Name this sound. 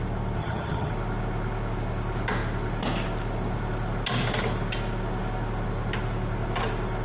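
tank clutch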